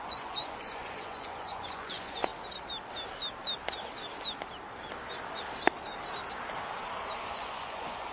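Ducklings peeping: a rapid string of short, high peeps, about three or four a second, over a steady background hiss. A few sharp clicks cut in, the loudest about two-thirds of the way through.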